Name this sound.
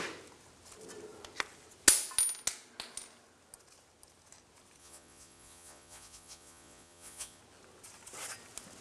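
impact wrench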